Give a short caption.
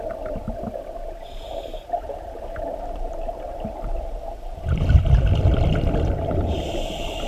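Scuba diver breathing through a regulator underwater.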